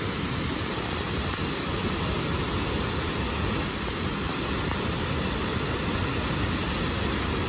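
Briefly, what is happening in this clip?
Waterfall rushing: a steady, pretty loud noise of falling water.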